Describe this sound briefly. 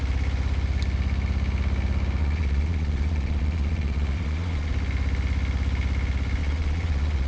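The all-diesel Crack Pro mastic melter's engine running steadily, with a faint high whine above the drone.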